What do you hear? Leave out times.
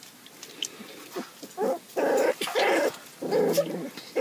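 Puppies play-fighting, giving short growls and yips.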